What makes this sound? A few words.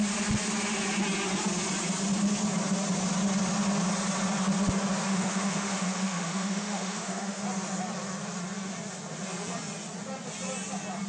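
motocross bike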